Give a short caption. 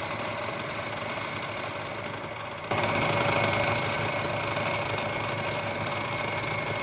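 Metal-cutting machine tool running and cutting steel, with a steady high whine over the machine's running noise; the sound changes abruptly several times.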